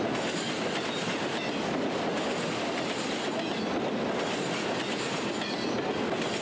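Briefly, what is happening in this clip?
Freight cars of a mixed freight train rolling past close by: a steady, loud rumble of steel wheels on rail.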